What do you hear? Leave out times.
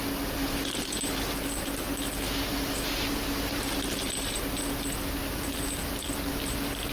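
Light scattered clicks and taps on a terracotta tile floor as a cat plays with a small foam ball.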